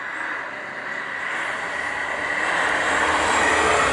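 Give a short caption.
Rally car passing at speed on a snowy road.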